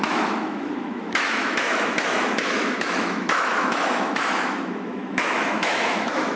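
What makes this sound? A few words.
knocking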